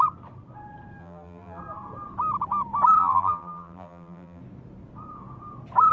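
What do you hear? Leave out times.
Zebra dove singing.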